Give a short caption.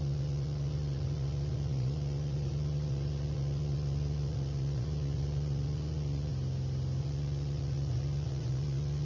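Navion's single piston engine and propeller running at takeoff power, heard from inside the cockpit.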